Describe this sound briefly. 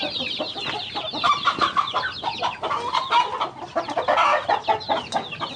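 A flock of young chickens peeping non-stop in a dense, high chatter, mixed with lower clucks, while they feed. A few sharp taps stand out now and then.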